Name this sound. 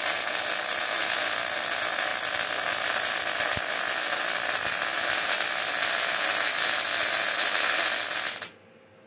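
welder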